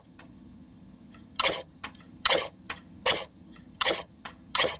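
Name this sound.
airsoft gun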